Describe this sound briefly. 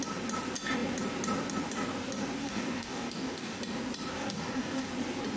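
A blacksmith's hammer beating glowing-hot steel on an anvil in a long run of quick blows, the anvil ringing with each strike as the hot metal is forged into shape.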